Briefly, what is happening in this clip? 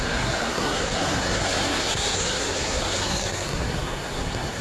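Steady road-traffic noise heard while travelling along a busy road.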